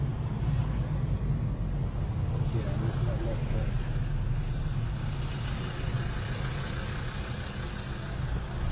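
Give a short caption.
Car road noise heard from inside the cabin while driving through town traffic: a steady low engine and tyre rumble.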